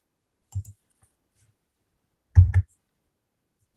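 Two clicks of a computer mouse advancing a presentation slide: a faint one about a second in, and a louder one past halfway.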